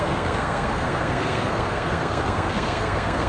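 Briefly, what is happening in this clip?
Onboard sound of a Skyhunter RC plane in flight: steady wind rush over the microphone with the high whine of its electric motor and pusher propeller, the pitch drifting slightly.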